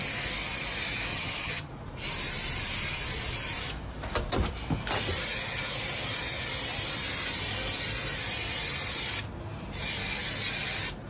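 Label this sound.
aerosol can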